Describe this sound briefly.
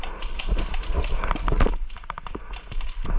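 Footsteps of a player moving quickly over hard ground and rubble: an uneven run of short knocks and scuffs, over a steady low rumble.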